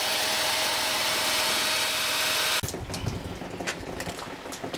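Electric drill spinning the flywheel of a 1963 Johnson 5½ hp two-stroke outboard to crank it over for a start attempt, a steady whine that cuts off suddenly about three seconds in. A few clicks and knocks follow as the drill is handled.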